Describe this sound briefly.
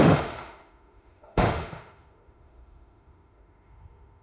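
Three gunshots on a firing line.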